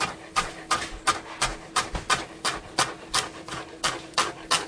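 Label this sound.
knife chopping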